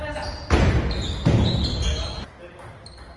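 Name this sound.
table tennis ball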